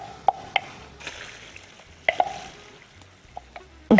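Metal kitchen utensil clinking against cookware in a few sharp taps with a short ring: three in the first second and two more a little past two seconds. A louder falling sound comes near the end.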